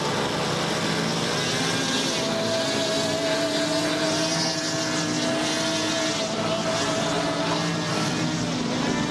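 Propeller-driven RC aerobatic model airplanes droning in flight, several steady engine-and-propeller tones that shift pitch partway through as the planes manoeuvre.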